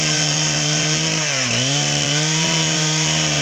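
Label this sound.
chainsaw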